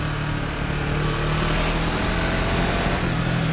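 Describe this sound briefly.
Kawasaki Ninja 650's parallel-twin engine heard from on the bike at low speed, its revs rising and falling as it accelerates and eases off several times.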